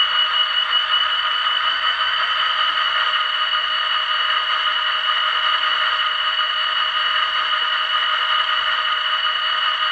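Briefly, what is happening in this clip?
ESU DCC sound decoder in an HO-scale GP30 model locomotive playing diesel engine sound through its small speaker, thin and without bass.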